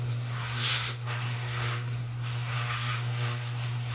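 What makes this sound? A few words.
water spray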